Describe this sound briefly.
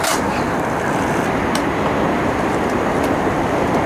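Skateboard wheels rolling on concrete, with three clusters of sharp clacks as the board flips and lands during freestyle flatground tricks.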